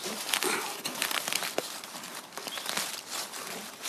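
Dry leaf litter and soil rustling and crackling as the woodland floor is dug into by hand, with irregular scratchy clicks.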